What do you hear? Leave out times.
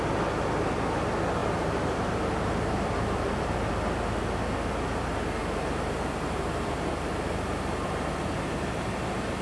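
A passenger train's power van (furgón usina) runs its generator to supply power to the whole train, a loud, steady machine drone with a constant low hum and no change in pitch.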